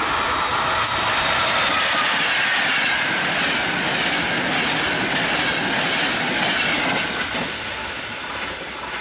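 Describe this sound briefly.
Intercity train hauled by an E402A electric locomotive passing through the station at speed.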